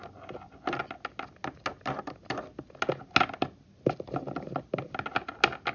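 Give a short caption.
Plastic toy pet figurines being handled and set down on a wooden tabletop: light taps, clicks and scrapes.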